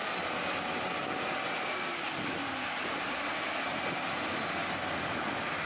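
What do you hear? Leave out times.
Diesel engines of wheel loaders running under load, their pitch rising and falling slowly as they rev while pushing and scooping dirt, over a constant rumble of heavy machinery.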